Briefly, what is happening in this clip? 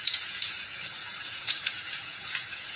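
Spinach pakoras frying in hot oil in a steel kadai, a steady sizzling crackle.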